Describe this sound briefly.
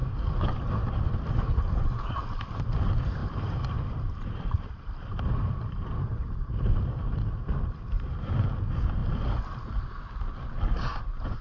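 Wind rumbling on the microphone, with water splashing around an inflatable stand-up paddle board as it is paddled across a river current.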